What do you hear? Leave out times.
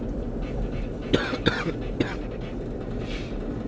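Steady low rumble of a car's engine and tyres heard from inside the cabin while driving.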